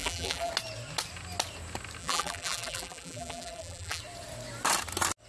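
Stone pestle knocking on a raw crab's shell, about nine sharp knocks at uneven intervals, lightly cracking the shell so it will come away from the meat.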